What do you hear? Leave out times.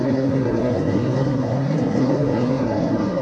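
1974 John Deere 6600 combine running steadily while harvesting soybeans, heard from inside the cab: a constant drone of engine and threshing machinery with a steady whine over it.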